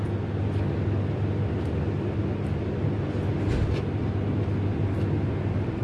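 A steady low mechanical hum in the background, with a few faint, soft taps.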